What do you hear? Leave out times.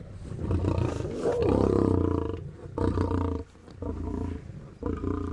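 African lions growling while they feed together on a zebra kill.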